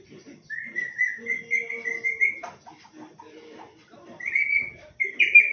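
Alexandrine parakeet giving two long, wavering whistled calls, the second one near the end louder, with soft low chattering between them.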